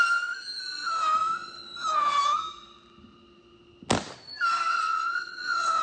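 A 'Siren's Call' whistling firework going off twice: each shot is a sharp bang followed by three wavering whistle wails that sag in pitch, meant to sound like a siren.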